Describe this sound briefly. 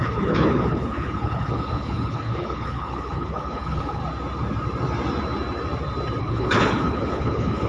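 Harbour cranes lifting shipping containers at a container quay, their machinery running as a steady low drone under a steady high whine.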